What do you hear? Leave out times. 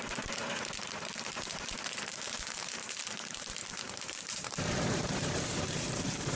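Utility truck fitted with a windrow burner approaching and passing.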